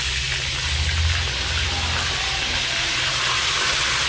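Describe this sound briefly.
A whole frog frying in hot oil in a wok, giving a steady sizzling hiss, while a metal ladle turns it in the pan.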